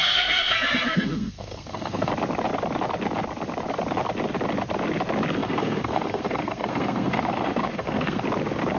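A horse whinnying, a quavering call lasting about two seconds. It is followed by a dense, steady rumbling clatter with rapid thuds.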